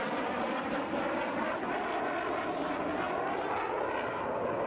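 A fighter jet flying low and fast: its engine noise is a loud, steady rush, with a tone that slowly sweeps up and down.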